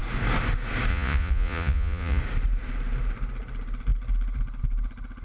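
Yamaha Raptor 660 quad's single-cylinder four-stroke engine running on the move, then easing off to a quieter, steadier note about halfway through.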